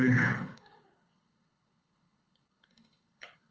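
A man's voice for the first second, then a few faint computer mouse clicks in the last second and a half, the last of them a double-click that opens a program.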